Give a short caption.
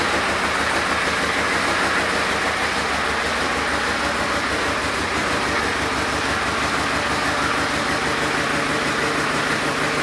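2011 Yamaha Royal Star Venture's 1,294 cc V4 engine idling steadily, freshly started.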